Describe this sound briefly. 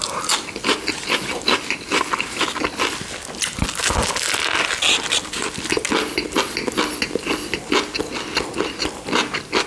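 Close-miked chewing and biting of french fries and a deli cold-cut sandwich with lettuce, pickles and potato sticks: a steady run of small crunches and wet mouth sounds.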